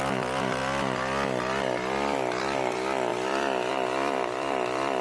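Loncin four-stroke single-cylinder pit bike engine running. Its pitch wavers up and down about two or three times a second. It is warming up after a cold start on oil that is too thick.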